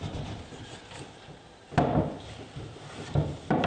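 A cloth buffing beeswax polish on the wooden frieze of a Georgian corner cabinet, with scuffing strokes and a sharp knock against the wood about two seconds in and two more near the end.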